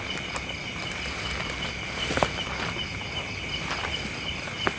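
A steady outdoor chorus of insects such as crickets, a high trill that pulses evenly a few times a second, broken by a few sharp clicks, the loudest about halfway through.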